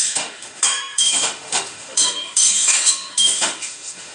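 A metal utensil knocking and scraping against a cooking pan while stirring chicken balls in a thick sauce, about two or three ringing clinks a second.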